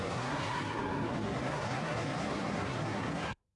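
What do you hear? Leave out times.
Steady engine noise.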